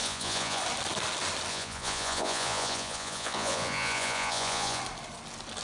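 Clear plastic bag crinkling and rustling as it is pulled open by hand, with a few sharp crackles; it quietens near the end.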